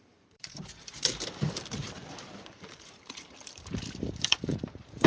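Irregular clattering and light metallic jingling with knocks, from footsteps over rocky ground and gear rattling as it is carried. It starts about half a second in, and one sharp loud knock comes near the end.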